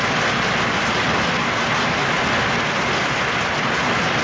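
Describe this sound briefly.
Heavy hail and rain pelting down on leaves and the ground: a loud, steady, dense clatter of countless small impacts that does not let up.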